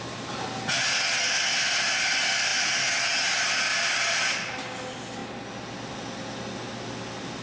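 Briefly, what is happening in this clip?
Kuraki KV-1000 vertical machining center running with a steady hum.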